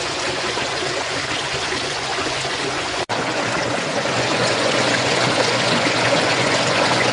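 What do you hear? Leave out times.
Shallow stream of clear water flowing and trickling over stones, a steady rushing splash.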